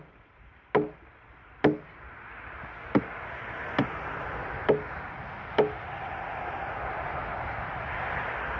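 An axe chopping into a log: seven sharp strikes about a second apart, the first three the loudest, stopping a little past halfway. A steady rushing noise grows louder behind the later strikes.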